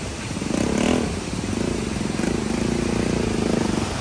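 Motorcycle engine picking up about a second in, then running steadily.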